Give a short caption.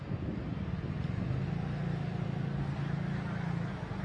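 Small motor-scooter engine running steadily at low speed.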